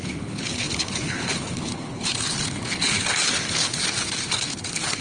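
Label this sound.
paper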